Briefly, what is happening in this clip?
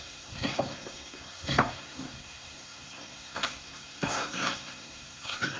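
A chef's knife chopping an onion on a cutting board: single knocks at an uneven pace, about nine in all.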